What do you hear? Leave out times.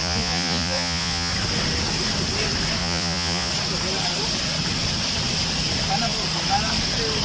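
Steady rushing noise of a small boat under way on open water, wind and water noise on the microphone.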